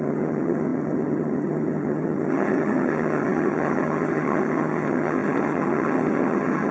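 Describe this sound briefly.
Steady cabin noise inside a Boeing 757 rolling out on the runway after touchdown. It is an even rumble of engines, airflow and wheels.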